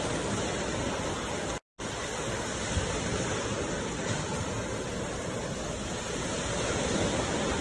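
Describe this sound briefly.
Small ocean waves breaking and washing up a sandy beach.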